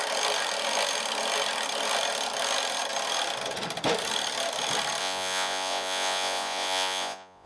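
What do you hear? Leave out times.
Gas-engine portable bandsaw sawmill running with its blade sawing through a cedar log.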